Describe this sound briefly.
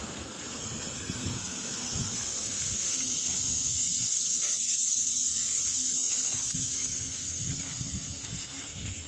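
Wind rushing over the microphone of a moving bicycle, with a low gusty rumble and tyre noise on asphalt.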